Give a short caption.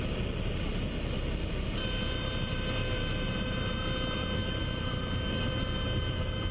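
Cessna 152 Aerobat heard from inside the cabin during a spin: the four-cylinder Lycoming engine and propeller drone steadily under loud air rush past the airframe.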